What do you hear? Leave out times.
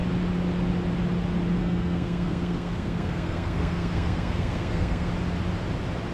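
Steady rush of ocean surf breaking and washing up the beach.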